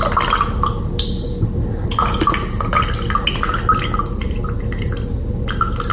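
A thin stream of liquid trickling and dripping as it is poured from a wearable breast pump's plastic collection cup into a small cup, faint and uneven.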